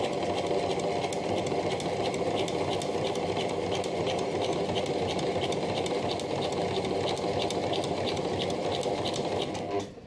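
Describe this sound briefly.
Pfaff electric sewing machine stitching at a steady speed, a rapid even ticking of the needle over the motor's run.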